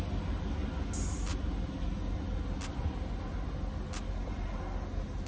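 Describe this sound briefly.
Vehicle idling, heard from inside the cabin as a steady low rumble.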